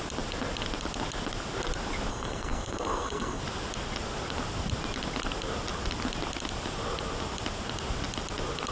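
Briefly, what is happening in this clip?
Mountain bike rolling along a stony forest single track: a steady stream of irregular light clicks and rattles from the bike and tyres over the ground.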